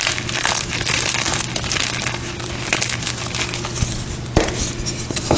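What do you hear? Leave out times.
Hands crushing and crumbling soaked white chalk-like blocks coated in green powder. Crisp crunching and crumbling comes in clusters, broken by sharp loud cracks as pieces snap, over a faint low steady hum.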